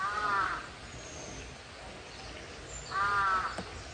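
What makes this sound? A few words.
crow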